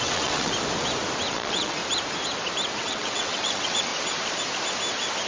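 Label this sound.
waterfall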